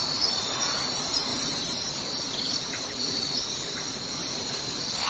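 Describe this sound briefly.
Steady, high-pitched insect chorus of crickets trilling.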